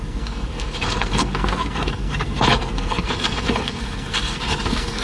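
Crinkling and rustling of a paper bag of potato chips being handled, with scattered small clicks and one sharp click a little under two and a half seconds in, over a low steady hum.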